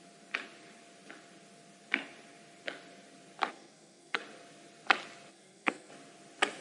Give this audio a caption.
Bunyi no.15 langkah kaki ver 4
foot steps walking
foot, step, steps, walk, walking